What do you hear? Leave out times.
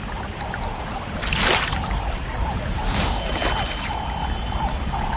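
Pond-edge ambience: a steady high insect drone.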